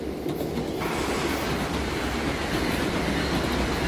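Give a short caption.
PHX Sky Train automated people mover, its steady rumble and hum heard from inside the front car.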